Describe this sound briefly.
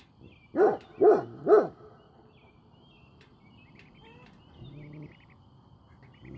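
Great Pyrenees giving deep alert barks while on watch.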